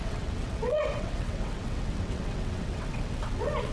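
Two short, pitched calls from a pet animal, one about a second in and one near the end, each rising then falling in pitch, over steady low background noise.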